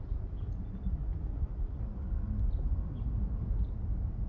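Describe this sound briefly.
Outdoor park ambience dominated by a steady low rumble on the microphone, with faint voices of people in the distance and scattered small high chirps.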